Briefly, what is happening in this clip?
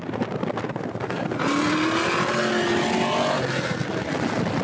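Car sounds from several clips cut together.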